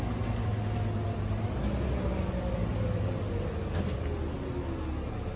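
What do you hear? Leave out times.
Scania OmniCity diesel bus heard from inside the passenger saloon, running along with a steady low engine drone and a thin drivetrain whine.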